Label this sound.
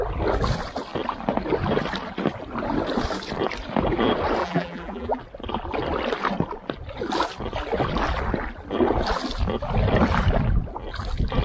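kayak paddle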